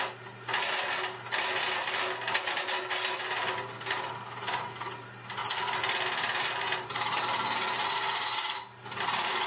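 Round carbide cutter on a boring bar scraping the inside of a mesquite hollow vessel spinning on a wood lathe, in a run of cuts broken by short pauses, over the steady hum of the lathe. It is cleaning out the dimple left by the drill bit at the vessel's bottom.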